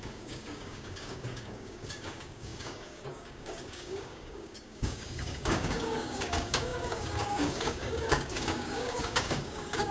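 Automatic screen printing machine running, its print head pulling the squeegee across the screen amid the clatter of the mechanism, with repeated sharp clicks and knocks. The sound gets louder about five seconds in.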